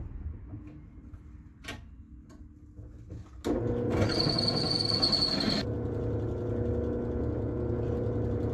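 Benchtop drill press starting up a few seconds in and its bit cutting into a steel plate, with a high squeal for about two seconds. The press then runs on more steadily for about three seconds and stops.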